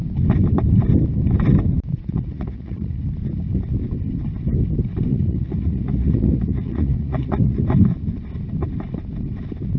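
A ridden horse's hoofbeats and movement, heard from the rider's camera, over a heavy low rumble, with scattered sharp clicks. The sound drops suddenly in loudness about one and a half seconds in.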